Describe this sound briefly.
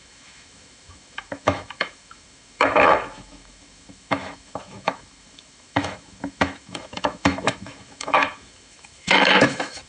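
Irregular knocks, clicks and short scrapes as a mitre saw's base and metal bolts are handled on a wooden workbench top while the bolts are lined up with the mounting holes.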